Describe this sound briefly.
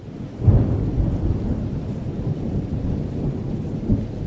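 A deep rumbling noise, like rolling thunder.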